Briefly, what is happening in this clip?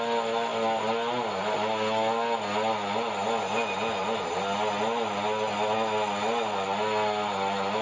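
Sawmill band saw cutting red meranti timber, its pitch wavering as the blade works through the wood.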